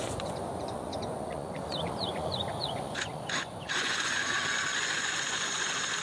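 Cordless right-angle drill boring a 3/4-inch bit into a steel pipe post, its motor running under load. About three and a half seconds in, a high hissing whine of the bit cutting into the steel joins in. Birds chirp in the background early on.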